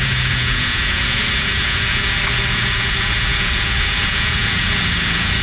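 Steady background noise: an even hiss over an uneven low rumble like wind on the microphone, with a faint steady high tone and one small click about two seconds in.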